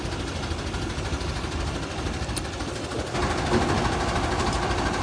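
Komatsu forklift's engine running steadily with a low pulsing note, growing louder about three and a half seconds in.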